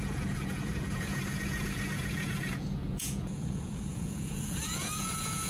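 Small DC motor driving a hand-built excavator arm's linear actuator, running with a faint steady whir. There is a sharp click about three seconds in, and near the end a motor whine rises and settles to a steady pitch.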